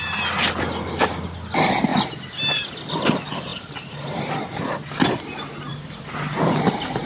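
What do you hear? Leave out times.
A horse stepping and shifting her feet in arena sand, with scattered sharp knocks and clicks.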